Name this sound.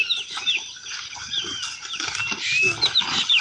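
bird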